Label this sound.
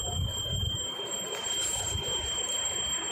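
background noise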